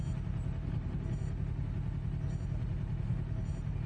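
Motorcycle engine running with a steady low rumble. A faint short high tick repeats about once every second and a bit.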